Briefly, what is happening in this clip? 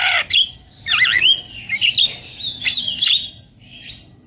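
Male Javan myna singing: bursts of fast chattering notes mixed with squawks and short whistled glides, broken by brief pauses between phrases.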